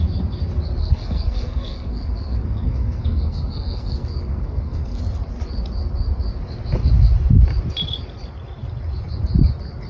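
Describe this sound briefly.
Insects chirping in short high trills repeated at an even pace, over a low rumble on the microphone.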